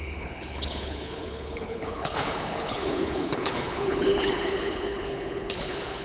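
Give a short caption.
Shoes squeaking in short chirps on a badminton court floor during a rally, with sharp racket hits on the shuttlecock.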